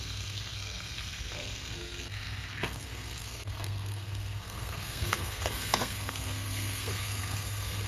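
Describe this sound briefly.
Hot oil sizzling steadily in a kadai as sliced onions fry. A spatula stirs and scrapes against the pan.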